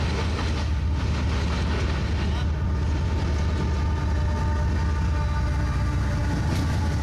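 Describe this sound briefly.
A BNSF diesel freight locomotive passing close by.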